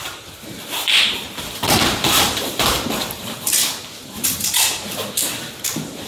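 Grappling bout on foam mats: scattered short calls and sharp slaps as the two grapplers hand-fight. The loudest come about a half and one and a half seconds in, with smaller ones following every second or so.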